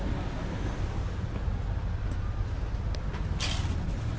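Outdoor street noise: a steady low rumble, with a short hiss about three and a half seconds in.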